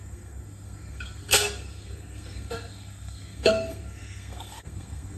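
A steel spoon clinking against metal twice, about two seconds apart, with a few fainter ticks, as oil is spooned into a pan; a low steady hum runs underneath.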